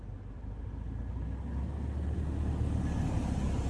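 Road traffic noise: a motor vehicle's low rumble with tyre and road hiss, growing steadily louder over the few seconds.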